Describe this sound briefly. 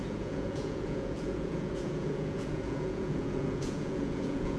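Steady low hum of greenhouse air-handling fans, with a few scattered faint clicks.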